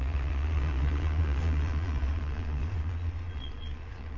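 Lotus Seven's engine running with a steady low drone as the open car drives along, the sound easing off a little near the end.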